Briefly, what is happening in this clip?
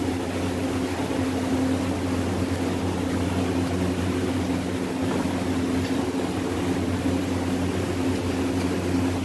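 A steady machine drone: a low hum with a held higher tone over a noisy hiss, unchanging throughout.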